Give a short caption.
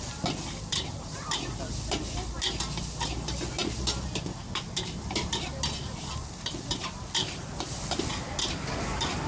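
Metal wok ladle clanking and scraping against a large steel wok as fried rice is stir-fried, the rice sizzling.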